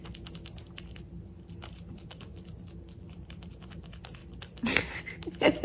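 Close, rapid irregular clicking and squishing of fingers rubbing and massaging a golden retriever's ear during ear cleaning. Near the end, a louder burst and a short laugh.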